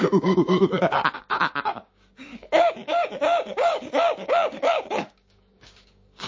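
A man's voice doing an animal impression: a quick stuttering burst of sound, then a run of about eight short, laugh-like yelps, each rising and falling in pitch. A few light clicks and knocks near the end.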